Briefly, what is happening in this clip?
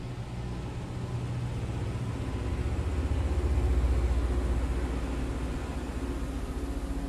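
Loram rail grinder train rolling past, its diesel power cars running with a steady low drone.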